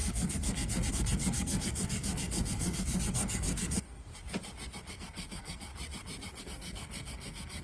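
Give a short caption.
Wire wool scrubbing back and forth over the frets of a Stratocaster neck, the last step of dressing the frets after levelling and crowning.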